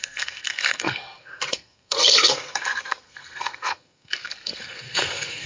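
A metal kadai (wok) being handled and set down on a stone hearth: scattered knocks and clinks of metal against rock, with a short scraping rush about two seconds in.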